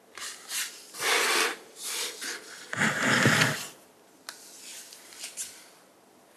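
Pet brush stroked through a long-haired cat's fur: a run of short, scratchy brush strokes, the loudest about one and three seconds in.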